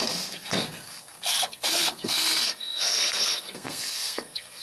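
Cordless drill driving a screw through a 5V-crimp metal roof panel in several short bursts.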